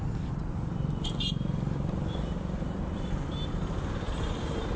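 Road traffic: motor vehicles and motorcycles running, a steady low rumble with no break.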